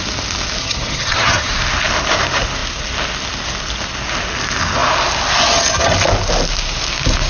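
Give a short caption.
Potato-and-zucchini pancake batter frying in hot vegetable oil in a nonstick pan.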